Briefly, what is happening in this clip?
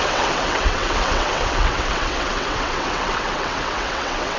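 Steady rushing of flowing creek water.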